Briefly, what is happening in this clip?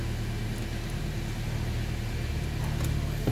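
A 2012 Toyota Corolla's 1.8-litre petrol four-cylinder engine idling steadily, heard from inside the cabin.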